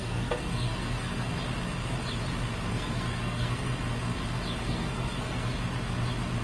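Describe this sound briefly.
LG 18,000 BTU ceiling-cassette air conditioner's outdoor unit running with its newly replaced compressor, a steady mechanical hum while refrigerant is charged in on the low side.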